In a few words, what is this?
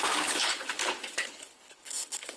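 axe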